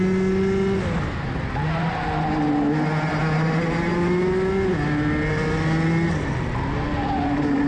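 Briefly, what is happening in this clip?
Rotax DD2 race kart's 125 cc single-cylinder two-stroke engine at racing speed, heard onboard.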